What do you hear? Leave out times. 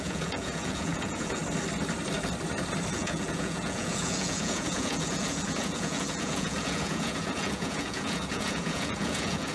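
Miniature steam locomotive running steadily along the track, heard from its cab: a continuous rush of running noise from the engine and wheels on rail, with a few sharp clicks.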